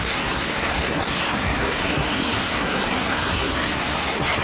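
Shallow mountain stream running over rocks, a steady wash, with a few faint knocks of footsteps on the streambed stones.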